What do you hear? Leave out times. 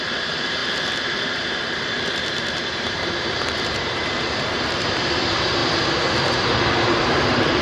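Aircraft turbine engines running.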